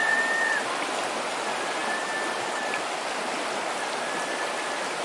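Fast, shallow river water rushing over rocks, a steady rush throughout. A high, thin whistle sounds at the start, dipping slightly and holding for about a second, and two fainter long whistles come later.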